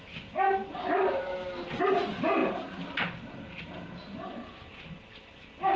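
An animal gives five short, pitched calls, four close together in the first three seconds and one more near the end, with a single sharp click between them.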